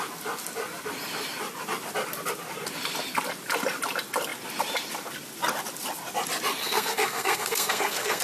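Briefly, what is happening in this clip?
Weimaraner dog panting quickly and steadily.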